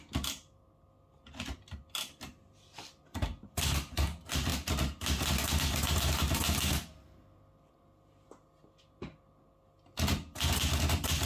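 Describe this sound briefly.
Olivetti Lettera 32 manual portable typewriter being typed on.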